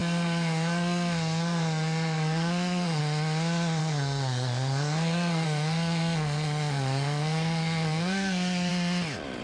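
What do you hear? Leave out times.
Two-stroke chainsaw bucking a felled oak trunk into rounds.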